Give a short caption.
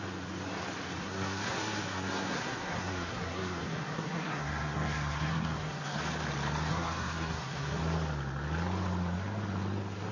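Nissan Patrol 4x4's engine working hard close by as the SUV crawls through mud ruts, its pitch wavering as the throttle is fed on and off.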